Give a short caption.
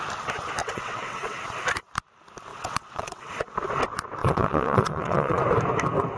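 Fast-flowing floodwater rushing, with heavy rain and frequent crackles and knocks on the phone's microphone.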